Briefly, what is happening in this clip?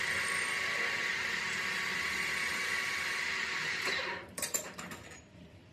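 Metal lathe running steadily with a thin high tone.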